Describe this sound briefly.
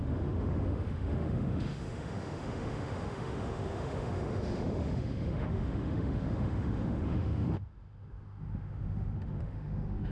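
Wind buffeting the microphone and road noise, from a camera held outside a 1979 Alfa Romeo Alfetta 2.0 at highway speed.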